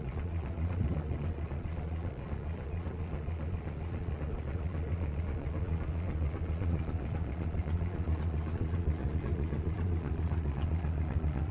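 Steam traction engine running steadily, heard from its operator's platform: a low mechanical rumble with the quick, even beat of the engine and its gearing.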